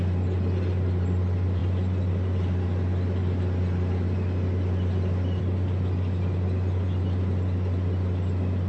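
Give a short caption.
Heavy diesel engine of earthmoving machinery running steadily, a constant deep drone with no change in revs.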